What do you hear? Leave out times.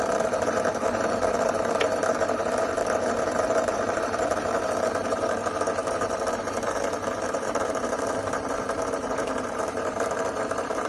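Rotillicious automatic roti maker working: a faint hum and a few ticks.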